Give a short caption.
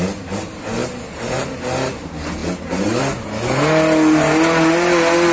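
Off-road 4x4's engine blipping in short revs.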